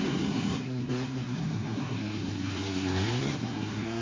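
Engines of racing pickup trucks running hard and revving, with one engine rising in pitch a little past three seconds in.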